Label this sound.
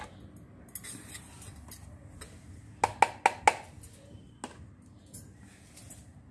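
plastic toys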